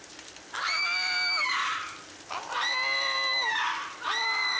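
A woman and a man screaming at each other in fright: three long, high screams, each held about a second, with short gaps between them.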